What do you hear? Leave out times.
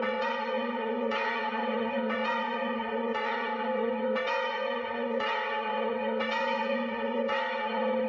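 Two swinging bronze church bells, of about 450 kg and 380 kg, pealing together, heard close up in the belfry.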